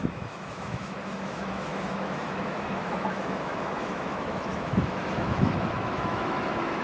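A train running along the rails: steady running noise with a couple of short low thumps about five seconds in.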